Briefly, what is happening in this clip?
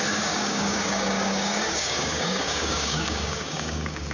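A Toyota Land Cruiser 60-series engine runs at high revs under load with its wheels spinning through mud and dirt, the tyres and flung dirt making a loud rushing noise.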